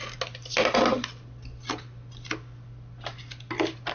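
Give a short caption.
Cardstock and paper being handled on a craft mat: a string of light taps, slides and rustles.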